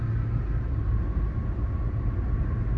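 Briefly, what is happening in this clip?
Steady low rumble of a car driving along a highway: tyre and engine noise at cruising speed.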